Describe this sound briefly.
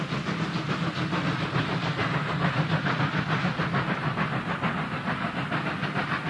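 DB class 01.10 three-cylinder steam locomotive 01 1066 passing at the head of a long train.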